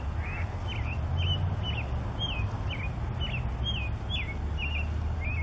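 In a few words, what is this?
duck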